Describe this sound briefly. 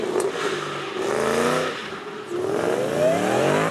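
Supercharged V8 of a Ford Mustang GT drift car through a Borla exhaust, revving hard up and down again and again as the car slides, with tyre squeal from the spinning rear wheels.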